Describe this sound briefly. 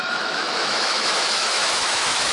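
Loud, steady rushing of wind over a fast-moving roller coaster car, air blasting across the microphone.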